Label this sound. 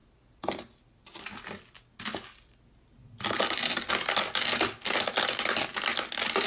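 sand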